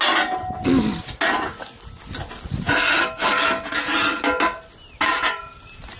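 Galvanized steel well-boring pipe being handled, scraping and knocking in about seven short rasping bouts with a faint metallic ring, then a few quieter scuffs.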